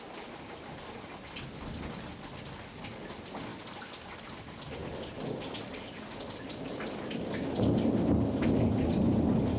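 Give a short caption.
Thunderstorm: steady heavy rain with thunder rumbling.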